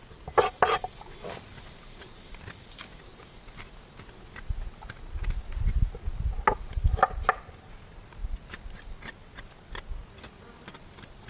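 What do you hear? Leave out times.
Meat cleaver chopping fresh ginger on a wooden cutting board. A few separate strokes come first.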